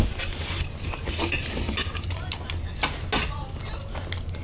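Metal forks clinking and scraping against plates as spaghetti is eaten, with a sharp knock just after the start and a few scattered clinks after it.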